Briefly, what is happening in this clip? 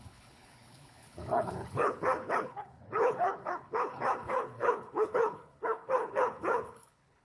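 Airedale terriers barking.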